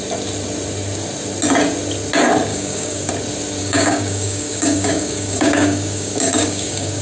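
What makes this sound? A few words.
spoon stirring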